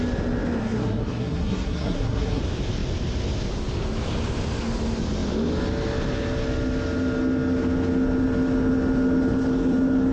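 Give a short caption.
Jet ski engine running under way, with wind and water rushing.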